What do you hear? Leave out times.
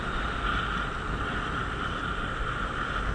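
Steady hiss of sliding downhill over a groomed snow track, with wind rushing past the microphone.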